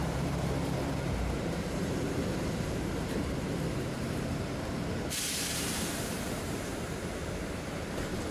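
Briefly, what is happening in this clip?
City bus heard from inside.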